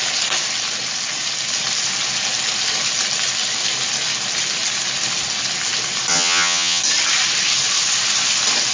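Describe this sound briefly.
Chicken hearts frying in hot oil in a wok: a steady sizzle, with a few sharp taps and scrapes of a metal spatula against the pan as they are stirred.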